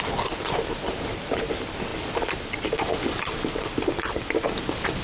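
Close-miked chewing of a mouthful of steak and cheese quesadilla in a flour tortilla. Irregular soft wet smacks and small clicks.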